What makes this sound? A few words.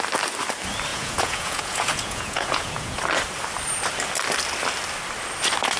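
footsteps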